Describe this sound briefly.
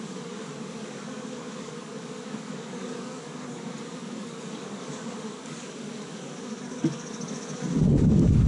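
Steady buzzing of many honey bees flying in and out of a hive entrance.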